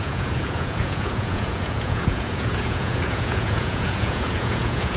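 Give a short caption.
Steady rain falling on broad papaya leaves, with scattered drops ticking.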